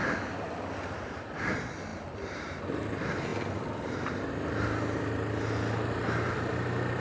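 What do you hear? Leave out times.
Motorcycle engine running at low speed, with short irregular sounds over it.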